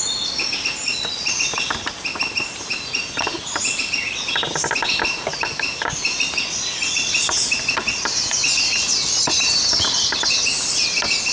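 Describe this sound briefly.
Many wild birds chirping and trilling in the forest canopy, with a steady, rapidly repeated high note running underneath and scattered faint clicks.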